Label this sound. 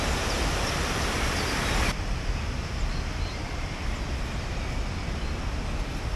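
wind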